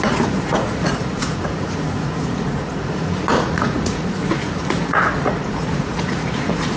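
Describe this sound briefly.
Wooden spoon stirring thick pancake batter in a glass bowl.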